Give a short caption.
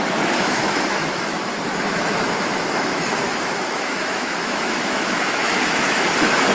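Ocean surf washing up a sandy cove and breaking around rocks: a steady rushing wash that swells and ebbs.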